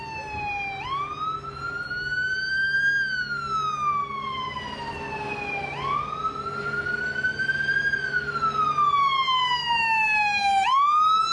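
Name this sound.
siren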